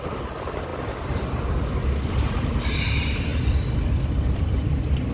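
Car driving along a paved road: steady low rumble of engine and tyres, with wind buffeting the microphone, growing louder about a second in. A brief high-pitched sound comes about halfway through.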